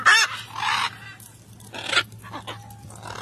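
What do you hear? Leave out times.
A flock of blue-and-gold macaws squawking, harsh calls coming in short irregular bursts one after another.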